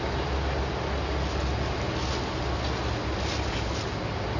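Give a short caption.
Steady road traffic noise.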